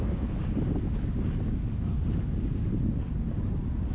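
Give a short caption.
Wind buffeting the microphone of a camera on a moving car: a loud, continuous low rumble with rapid fluttering gusts.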